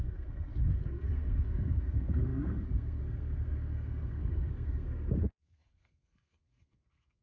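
Safari vehicle's engine running with a low rumble while driving, with a brief rise in pitch about two and a half seconds in. It cuts off suddenly about five and a half seconds in to near silence.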